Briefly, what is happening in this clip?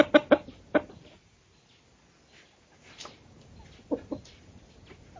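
Rooster clucking.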